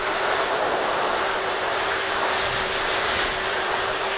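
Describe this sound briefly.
Heavy-duty pet blow dryer running on low speed: a steady, loud blowing rush with a constant hum underneath.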